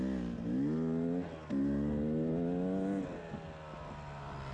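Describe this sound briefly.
2022 Beta RR 300 Racing's single-cylinder two-stroke engine under way, the throttle opened and closed over and over so the pitch climbs and drops in repeated sweeps, with some stretches held steady.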